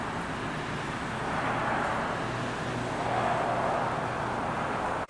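Loud outdoor rushing noise with a low rumble, swelling and easing. It cuts off abruptly about four and a half seconds in.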